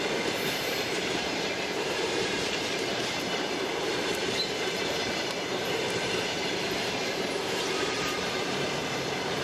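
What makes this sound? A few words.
passenger train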